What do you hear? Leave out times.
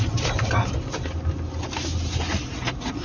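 Inside a car, a low engine hum under rustling and small clicks of things being handled.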